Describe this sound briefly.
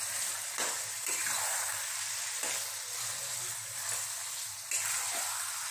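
Spiced mutton sizzling in a kadai as a flat metal spatula stirs it.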